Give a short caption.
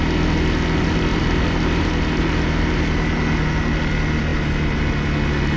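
Honda CRF250L's single-cylinder four-stroke engine running steadily under way.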